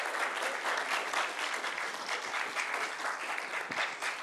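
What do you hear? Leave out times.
Audience applauding.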